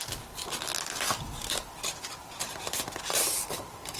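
Pleated sheet of printer paper being handled and creased by fingers: faint crinkling and rustling with scattered small crackles, a sharper crackle about one and a half seconds in and a longer rustle near three seconds.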